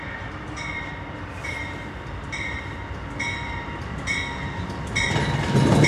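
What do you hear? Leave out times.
Railroad crossing bell ringing in a steady rhythm as a passenger train approaches.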